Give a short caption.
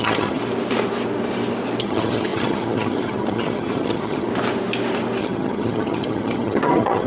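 A few short knocks and clinks of a spoon and stainless steel bowl being handled on a kitchen counter, scattered through a steady low hum.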